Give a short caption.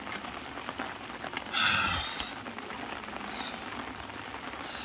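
Light monsoon drizzle falling steadily, a soft even patter of rain.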